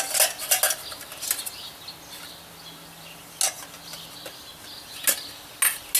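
Metal clinks and rattles from a stainless steel camping cook kit being handled: pot, lid and folding wire handle knocking together as the pieces are fitted. A quick cluster of clinks at the start, a single clink midway, and another cluster near the end.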